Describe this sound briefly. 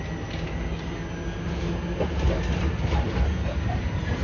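Oslo tram running along its track, heard from the front of the car.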